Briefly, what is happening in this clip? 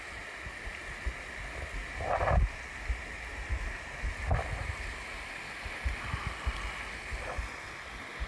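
Steady rush of a rocky river, with footsteps, brushing through grass and scattered knocks as someone scrambles down the bank toward the water.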